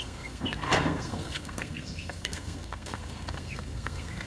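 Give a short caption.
A flock of young white chickens calling softly: many short high cheeps and clucks scattered throughout.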